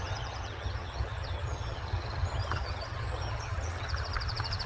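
Small birds singing: high chirps and whistled notes, with a rapid trill of repeated notes at the start and another near the end, over a low, steady rumble.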